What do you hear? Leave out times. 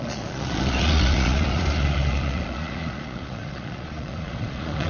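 Diesel trucks, among them a Mitsubishi Fuso and a Colt diesel, driving along the road with their engines running under load.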